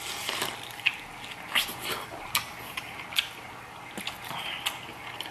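Close-miked eating of corn on the cob: biting and chewing the kernels, heard as an irregular run of sharp, wet clicks and crunches about every half second to second.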